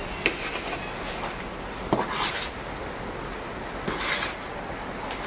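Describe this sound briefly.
A metal plate scraping and knocking against the inside of a large aluminium cooking pot as cooked rice is scooped out, in scattered clinks and scrapes.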